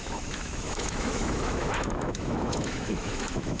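Wind buffeting a GoPro's microphone as a mountain bike rolls down a dirt trail, with tyre noise and many small clicks and rattles from the bike over the rough ground.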